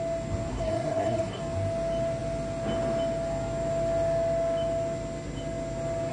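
Haas VF-4SS vertical machining center with its spindle running at a slow 100 RPM: a steady single-tone whine over a low machine hum.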